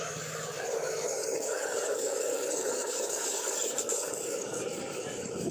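An espresso machine's steam wand hisses steadily into a stainless steel pitcher of milk, frothing it for a cappuccino. A deeper tone swells in near the end.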